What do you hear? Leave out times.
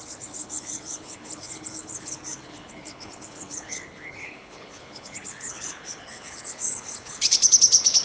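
Songbirds singing and calling, many short high chirps and trills overlapping.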